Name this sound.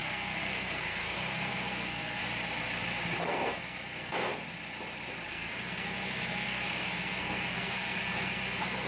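forklift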